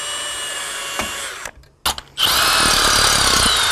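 Cordless drill drilling out the steel rivets of a chainsaw bar's nose sprocket. It runs steadily for about two seconds and stops briefly, then starts again louder with a high whine as the bit bites into the rivet.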